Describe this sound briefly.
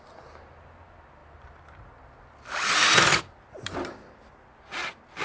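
Cordless drill-driver driving a screw into a metal door striker plate.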